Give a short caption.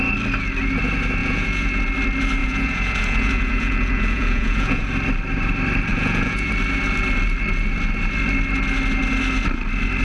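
Motorcycle running at highway speed, with a steady rush of wind and road noise. The engine note shifts a few times as the throttle changes, and a steady high whistle wavers over it.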